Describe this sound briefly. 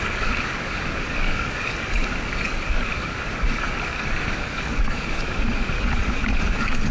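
Steady hiss of surf washing over a shallow beach, with wind rumble on the microphone.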